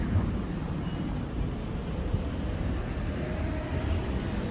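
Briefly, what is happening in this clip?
Street ambience: wind rumbling on the microphone in gusts that come and go, over road traffic noise.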